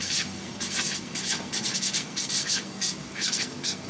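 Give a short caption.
Felt-tip marker writing on a whiteboard: many short, quick, irregular strokes, faint.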